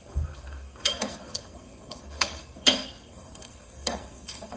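Metal tongs clinking against the side of a stainless steel stockpot while stirring shrimp in soup: a string of sharp, uneven clinks.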